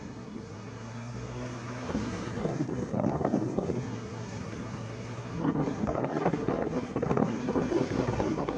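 Vehicle engine running with a steady low hum, heard from inside the vehicle. Loud rough rushing and rattling noise comes in twice, from about one and a half seconds in and again from about five and a half seconds in.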